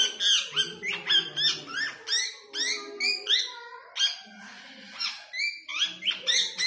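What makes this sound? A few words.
parakeet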